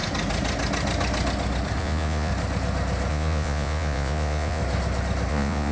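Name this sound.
diesel locomotive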